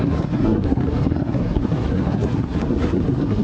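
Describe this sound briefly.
28-foot Nordic Heat V-hull powerboat running at high cruising speed: a loud, steady, deep drone of engine and hull on the water, mixed with wind rushing over the microphone.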